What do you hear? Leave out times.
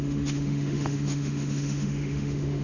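A steady low hum at two pitches that stays even throughout, with a few faint clicks scattered through it.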